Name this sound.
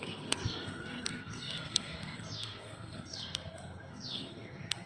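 animal call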